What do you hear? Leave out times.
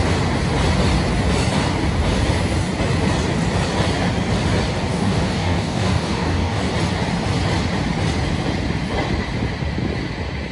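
Long freight train passing on an elevated line.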